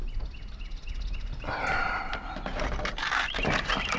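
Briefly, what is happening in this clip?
Handling noise as hands work with wires and a plastic cable-entry cover on a truck's aluminum roof: irregular clicks, taps and scrapes over a low steady rumble.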